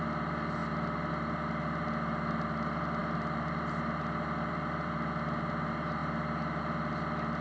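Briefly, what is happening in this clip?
Single-engine light airplane's piston engine and propeller running steadily, heard from inside the cockpit.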